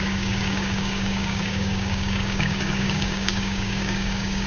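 Bonda batter fritters deep-frying in hot oil in an iron kadai: a steady sizzle with scattered small crackles. A steady low hum runs under it.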